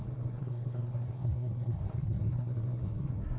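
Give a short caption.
Steady low outdoor rumble with a faint even hum and no distinct events.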